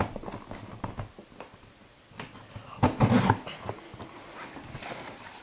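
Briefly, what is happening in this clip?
Cardboard shipping box being handled and opened by hand.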